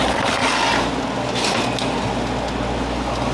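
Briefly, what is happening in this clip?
Metal sheet trays scraping and clanking as they are slid onto the stone decks of a Debag commercial deck oven.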